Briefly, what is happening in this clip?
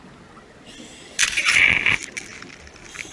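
Underwater sound picked up by a GoPro in its waterproof housing as it sinks.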